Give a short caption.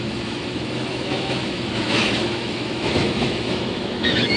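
Car driving on a wet city street, heard from inside the cabin: a steady rush of tyres on wet pavement over a low rumble, with scattered short knocks and spatters.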